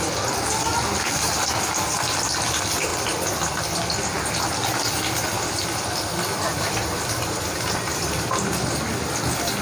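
Sliced onions just added to hot oil in a kadai, sizzling with a steady hiss and scattered small crackles.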